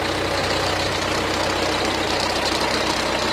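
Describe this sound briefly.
Manitou telehandler's diesel engine running steadily at a low, even speed while the machine handles a large metal gate panel.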